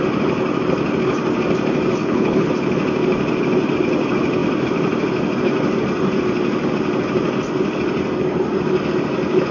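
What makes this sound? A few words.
grinding mill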